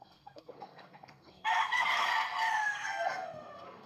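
A rooster crows once, loud and sudden, a little over one and a half seconds in; the long call lasts about two seconds and drops in pitch as it trails off. A few faint clicks come before it.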